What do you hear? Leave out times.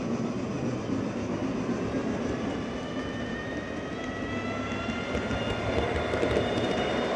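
Gauge 1 model trains rolling over the track, a steady rumble of wheels on rail.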